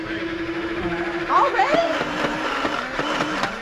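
A toy blaster's small electric motor whirring steadily for almost two seconds, stopping just before halfway, with players' voices and shouts around it.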